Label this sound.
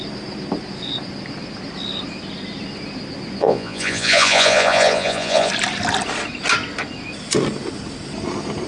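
pouring water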